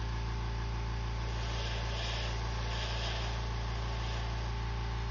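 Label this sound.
airbrush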